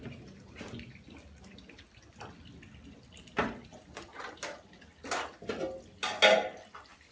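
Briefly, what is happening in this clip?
Water and olive oil trickling and dripping from the stacked pressing mats of a traditional screw olive press into the pit below, with a few louder splashes and knocks.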